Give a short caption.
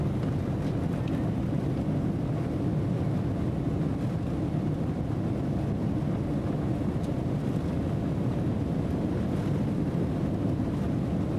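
Jet airliner's engines and rumble heard from inside the cabin as the plane rolls along the ground, a steady, loud, low noise with no clear rise or change.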